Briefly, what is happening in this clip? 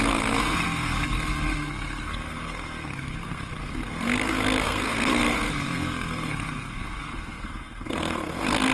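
Off-road motorcycle engine revving up and down as it is ridden along a trail, with the revs rising and falling over the whole stretch.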